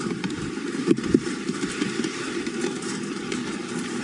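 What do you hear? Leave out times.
Pitch-side outdoor ambience at a football match: a continuous rough, low rumbling noise.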